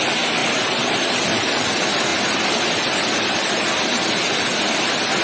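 Floodwater pouring over a dam spillway and churning in the channel below: a loud, steady rushing of water. The dam is running high after days of heavy rain.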